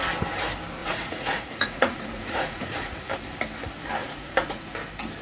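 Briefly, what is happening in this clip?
A metal spatula stirring and scraping tomato purée through a fried onion and besan masala in a metal kadhai, with the purée sizzling in the hot oil.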